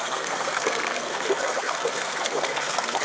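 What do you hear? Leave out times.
Shallow stream water rippling and splashing over and between rocks close to the microphone: a steady, even rush with fine flickering detail and no let-up.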